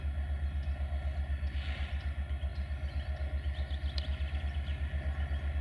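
Diesel locomotive engine idling, a faint low throb that beats evenly several times a second, with a few faint bird chirps over it.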